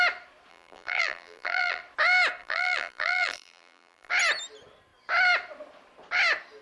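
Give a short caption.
Indian peafowl calling: a long series of loud, short notes, each rising and falling in pitch. Four come quickly.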